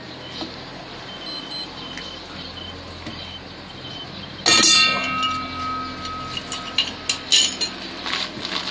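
Metal clanking on a steel diamond core drill bit and its drill rig as a wrench is worked on and off it: one sharp clank about halfway through that rings on for a couple of seconds, then a few lighter metallic clicks.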